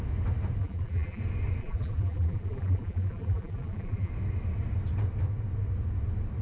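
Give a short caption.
Diesel railcar running steadily along a single-track local line, heard from inside the car: a steady low engine drone with occasional clicks of the wheels over rail joints.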